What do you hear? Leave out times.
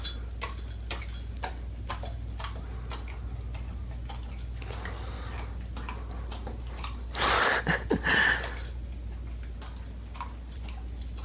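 Dog licking and smacking its lips over and over, making scattered wet clicks as it works peanut butter stuck to the roof of its mouth.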